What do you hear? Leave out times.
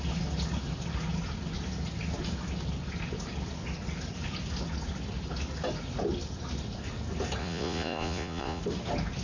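Steady low hum under scattered clicks and knocks from work on the bus.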